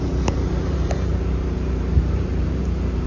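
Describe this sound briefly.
Steady low hum of nearby vehicle engines and traffic.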